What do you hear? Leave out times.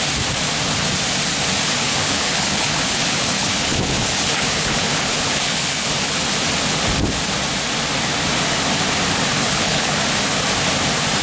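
Downburst storm: torrential rain and strong wind make a loud, steady rushing hiss. Gusts buffet the microphone with brief low thumps a few times.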